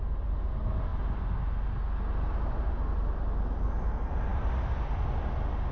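Traffic heard from a car stopped at a junction: a steady low rumble, with a box truck crossing ahead whose engine and tyre noise rises about two and a half seconds in and fades near the end.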